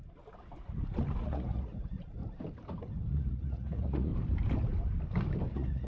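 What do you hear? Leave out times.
Wind buffeting the microphone aboard a small fishing boat at sea, a gusting low rumble that swells and fades, mixed with the knock and splash of water against the hull.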